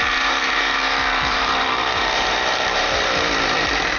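Craftsman cordless impact driver hammering in reverse to back a long fastener out of a tough log. It runs loudly and steadily for about four and a half seconds, speeding up just before it stops near the end as the fastener comes free.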